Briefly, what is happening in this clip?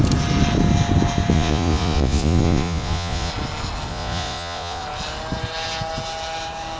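Twin-engine radio-controlled model de Havilland Mosquito flying overhead.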